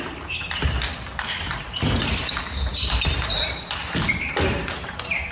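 Table tennis rally: a celluloid-type ball clicking off rubber paddles and bouncing on the table at uneven intervals, with heavier low thuds in between, typical of players' footwork on a wooden gym floor.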